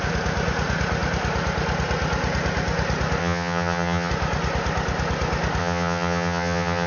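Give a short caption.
Engine of a mobile rice mill running steadily under load with a fast, even beat, driving the hulling and polishing machinery while paddy is fed into the hopper.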